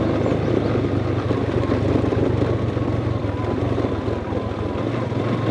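Motorcycle engine running steadily at low speed while riding a dirt road, with a thin steady whine coming in about a second in.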